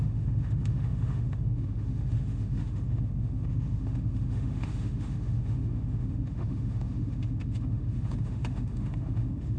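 Car engine idling with a steady low hum, under light scraping and handling noises as a leather Velcro seatbelt adjuster is fitted onto the seatbelt webbing. A few sharper crackles come near the end.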